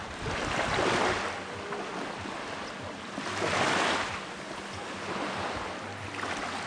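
Small sea waves breaking over rocks and washing up a pebble shore, each wash a hiss that swells and fades away; the strongest comes about three and a half seconds in, with a smaller one about half a second in and gentler washes near the end.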